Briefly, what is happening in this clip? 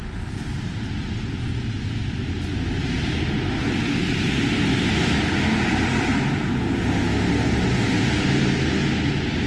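Steady rumble of city street traffic.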